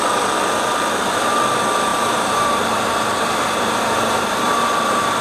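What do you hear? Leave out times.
Bench-mounted electric drill running steadily with a buffing wheel in its chuck while a small steel knife-hilt fitting is held against the spinning wheel to polish it. A faint, steady whine rides over the noise.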